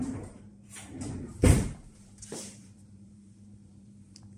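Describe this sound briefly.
Kitchen knife cutting a sheet of puff pastry into quarters on baking paper.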